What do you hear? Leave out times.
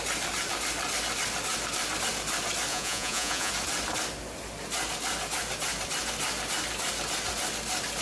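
A carrot being grated by hand on a multi-sided stainless steel box grater: quick repeated scraping strokes of the carrot over the metal blades, in runs broken by short pauses.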